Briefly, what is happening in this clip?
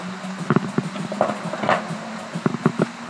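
Hand screwdriver turning and tightening snowboard binding mounting screws: a string of irregular short clicks and knocks as the screws are snugged down by feel.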